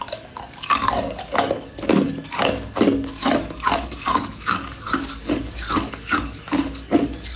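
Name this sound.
ice chewing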